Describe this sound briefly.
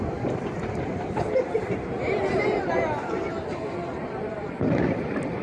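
Fireworks bursting in the distance.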